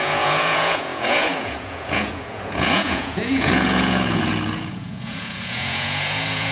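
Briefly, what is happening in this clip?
Mega mud truck engines running hard through a mud racing course, their pitch climbing and falling with the throttle.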